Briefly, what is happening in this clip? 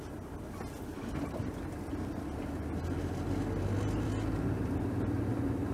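Car driving.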